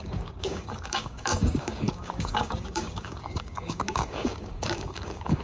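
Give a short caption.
A dog eating dog food from a stainless steel bowl close to the microphone: irregular crunches and licks, with sharp clicks of food and tongue against the metal bowl.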